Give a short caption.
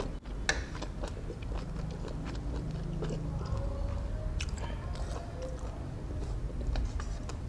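Close-miked eating: a person slurping instant noodles, with wet chewing and mouth smacks between mouthfuls.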